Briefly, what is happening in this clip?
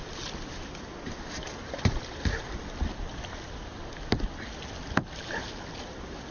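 Whitewater rapids rushing as a steady, full roar of water.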